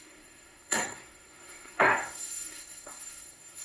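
Three sharp knocks of kitchenware being handled, the second the loudest, with a brief ring after the first and the last.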